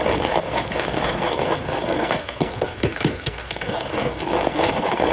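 Old hand-crank metal flour sifter being turned, its blades scraping flour through the mesh with a light scratchy rattle. A quick run of sharp clicks comes about two to three seconds in.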